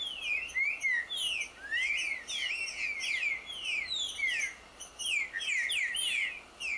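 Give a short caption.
A picharro (saltator) singing: a fast, unbroken stream of high, quick downslurred chirps.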